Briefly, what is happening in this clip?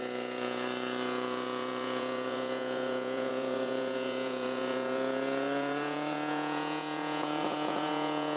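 Portable fire pump engine running steadily at high revs while it pumps water into the hoses.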